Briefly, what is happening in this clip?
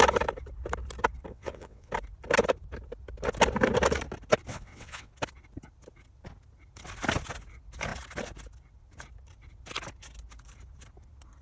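Hands working on small plastic parts of a radio-control model car: scattered sharp clicks and taps, with a few short stretches of rustling and scraping.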